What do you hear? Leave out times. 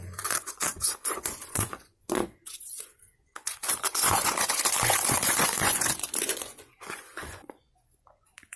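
Clear plastic shrink wrap being cut and torn off a small cardboard box: scattered crinkles and sharp clicks.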